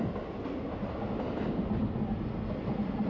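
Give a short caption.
JR limited express electric train gathering speed past the platform.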